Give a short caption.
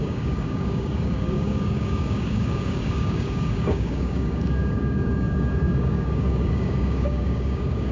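Cabin noise of a CRJ-900 airliner in descent: the steady drone and hum of its rear-mounted General Electric CF34 jet engines over rushing airflow, with a thin steady whine on top.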